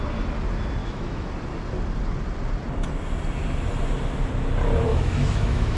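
Road traffic at a snowy street intersection: a steady rumble that grows louder toward the end, with a few short high squeaks near the end.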